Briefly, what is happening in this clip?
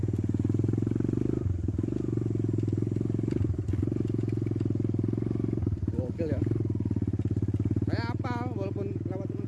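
Motorcycle engine running steadily while riding over a rough, muddy dirt road.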